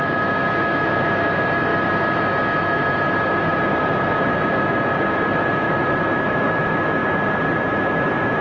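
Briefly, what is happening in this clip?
Cabin noise of an AS350B Squirrel helicopter running, with its single Turbomeca Arriel turboshaft engine: a steady high whine of two constant tones over an even rush of rotor and airflow noise.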